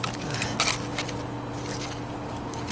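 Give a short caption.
A cut concrete block being worked by hand into a gap at the foot of a block wall, scraping and knocking against the neighbouring blocks and grit.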